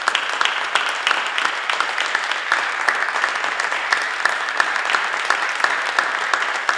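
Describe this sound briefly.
Applause from a small audience, the separate hand claps plainly distinct.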